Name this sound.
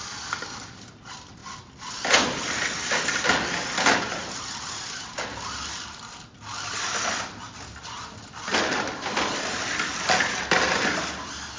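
robot motors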